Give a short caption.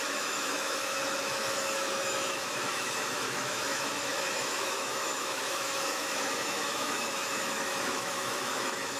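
Hoover FloorMate Edge wet hard-floor cleaner running steadily, its suction motor giving a constant whine and hum as it washes and picks up solution from a tile floor.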